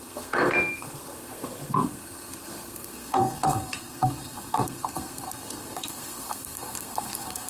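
A wooden spoon knocks and scrapes against a non-stick frying pan as garlic cloves are pushed around in hot olive oil; there are several sharp knocks, some with a short ring. In the second half the garlic starts frying, with faint sizzling crackles and a rising hiss.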